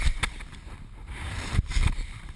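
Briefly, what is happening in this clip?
Wind rushing over the camera microphone in flight under a paraglider.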